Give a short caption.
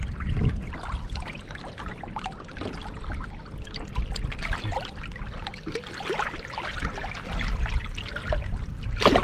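River water splashing and trickling at the boat's side as a hooked nase thrashes at the surface and is lifted out, dripping.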